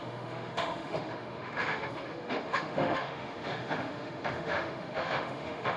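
Liebherr demolition excavator's grapple tearing into a building: repeated irregular crashes and scrapes of corrugated metal sheeting and debris, the loudest right at the start, over the steady run of the excavator's diesel engine.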